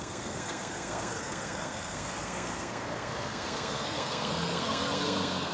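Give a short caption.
Road traffic with a steady low engine hum running underneath.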